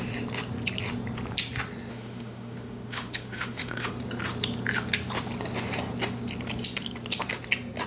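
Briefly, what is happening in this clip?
Close-miked eating: chewing with many sharp, crisp crunches and mouth clicks from bites of potato chips and a sub sandwich, over a faint steady low hum.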